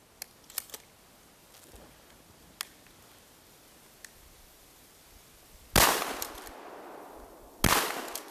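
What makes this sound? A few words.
shotgun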